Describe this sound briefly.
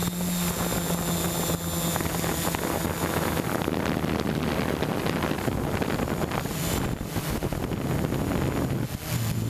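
JasGad M6 hexacopter's electric motors and propellers running steadily, picked up by its onboard camera along with wind on the microphone.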